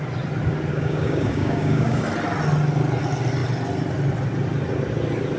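A low, steady engine hum that grows a little louder about half a second in and then holds.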